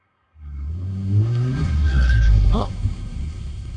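A car arriving: an engine sound fades in about half a second in, rises in pitch as it grows louder, then settles and keeps running as the car pulls up.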